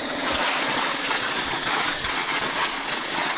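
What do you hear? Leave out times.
Handling noise of beekeeping work: rustles and light knocks of hands on wooden hive boxes and frames.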